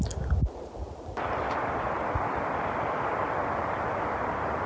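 A few low thumps in the first second, then a steady, faint, even hiss of outdoor background noise that cuts off suddenly at the end.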